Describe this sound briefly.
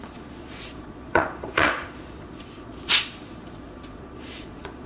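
A few short knocks and scrapes of baking dishes being handled.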